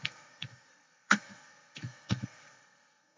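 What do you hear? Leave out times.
Computer keyboard keystrokes typing a word: a handful of short, uneven taps.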